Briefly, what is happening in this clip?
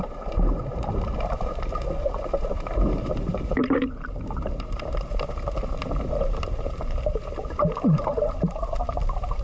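Muffled underwater water noise picked up by a submerged camera: a steady low rushing with scattered short knocks and gurgles.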